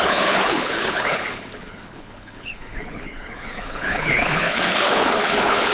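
Traxxas X-Maxx brushless electric RC monster truck tearing through a large puddle, its tyres throwing up sheets of spray: two long passes of loud splashing with the motor's whine, a quieter lull between.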